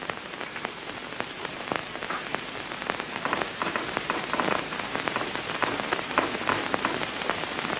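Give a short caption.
Geiger counter clicking rapidly and irregularly as it detects radiation from a sample of pitchblende (natural uranium oxide), the sign that the sample is radioactive.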